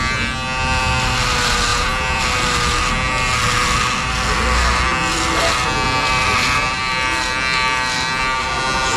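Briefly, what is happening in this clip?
Electric hair clipper buzzing steadily as the barber trims the neck and the side of the head.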